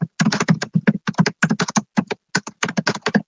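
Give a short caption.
Typing on a computer keyboard.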